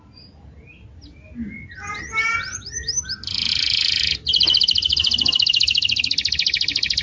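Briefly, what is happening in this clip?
Domestic canary singing: scattered short chirps.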